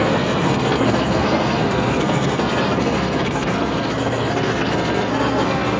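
Waco biplane's engine running steadily in flight, mixed with loud wind rushing through the open cockpit and buffeting the microphone.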